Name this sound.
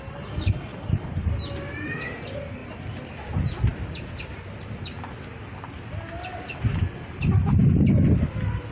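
pigeon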